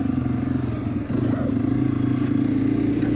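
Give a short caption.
Honda CRF250F's single-cylinder four-stroke engine running under a rider on a trail.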